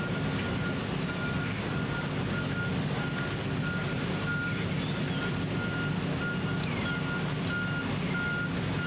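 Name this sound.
reversing alarm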